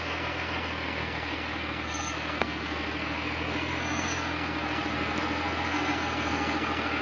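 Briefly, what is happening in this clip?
Mercedes-Benz Unimog 1700 L truck's diesel engine running steadily at low revs as the truck crawls over a rutted dirt track, growing louder as it comes closer.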